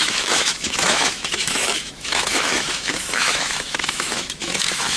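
Skis crunching and creaking on dry, frozen snow in a steady stride, each push swelling and easing about once a second.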